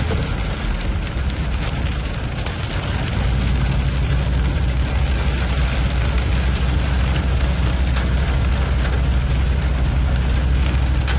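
Vehicle engine running with a steady low hum, heard from inside the cabin, over a constant hiss of rain and tyres on the waterlogged road. The engine grows louder about three seconds in, and a couple of sharp ticks come near the end.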